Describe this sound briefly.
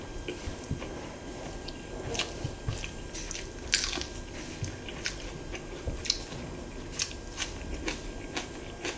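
A man chewing a mouthful of rice with fried egg and dal close to the microphone: soft, irregular clicks and smacks of the mouth.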